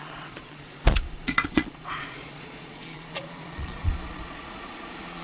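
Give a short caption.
Hot air gun's fan and heater running with a steady hum, warming old seized grease on a record changer's spindle.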